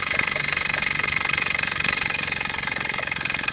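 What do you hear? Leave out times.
Small oscillating model steam engine in a walking-cane handle running fast on compressed air, its rapid exhaust beats merging into a steady buzzing chatter.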